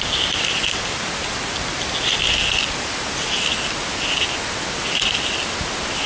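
Small raft-fishing reel being wound while a fish is played on a bent rod: faint scratchy clicking in short spurts every second or so, with one sharper click about five seconds in.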